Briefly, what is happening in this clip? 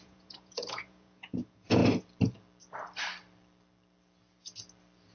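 Scattered clicks and metallic snaps of a flat-bladed tool prying the nickel connection strips off the 18650 cells of a DeWalt 20V Max battery pack, with the cell block knocked and handled on the bench.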